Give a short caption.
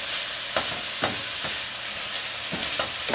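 Sliced peppers and onions sizzling in olive oil in a stainless steel sauté pan, stirred with a wooden spatula that knocks and scrapes against the pan at irregular intervals over a steady frying hiss.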